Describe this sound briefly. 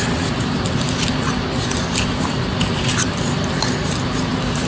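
Wood carving knife slicing shavings from a small wooden bird blank: short, irregular scraping cuts and clicks over a steady low hum.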